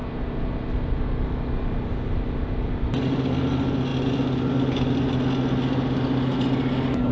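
F-16D fighter jet's engine running with a steady low drone and hum. A little under halfway through, the hum grows stronger and a lower steady tone joins it.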